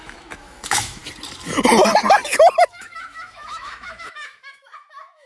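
A family, children and adults, bursting into laughter while holding water in their mouths. A short spluttering burst comes about half a second in, loud shrieking laughs follow, and the laughter trails off into softer giggles.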